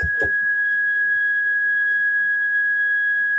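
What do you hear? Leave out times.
A steady high-pitched pure tone held at one pitch throughout, with a fainter tone about an octave above it and a few faint, scattered clicks.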